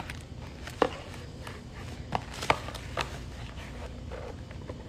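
Scissors snipping through a cardboard toy box, with irregular clicks and crinkles of the packaging; the sharpest snip comes about a second in, with a cluster of others a little later.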